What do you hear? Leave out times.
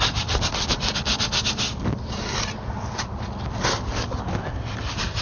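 Quick, repeated rubbing strokes as oily sand is wiped up over the upper part of a shovel blade, coating the metal with a film of oil against rust.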